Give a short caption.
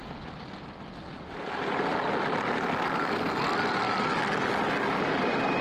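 12-volt Power Wheels ride-on motorcycle and quad driving, their electric motors running and hard plastic wheels rolling on pavement as a steady noise.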